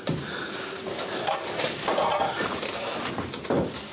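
Scattered knocks, scrapes and clatter of gypsum drywall boards being handled and hauled up by hand, about four sharp knocks spread over the few seconds.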